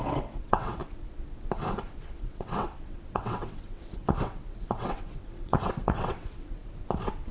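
Kitchen knife chopping hard-boiled egg whites on a wooden cutting board: a steady run of sharp knife strikes on the board, about one to two a second.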